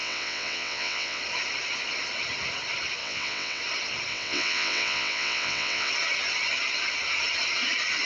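Heavy rain falling steadily as an even hiss, growing louder about halfway through.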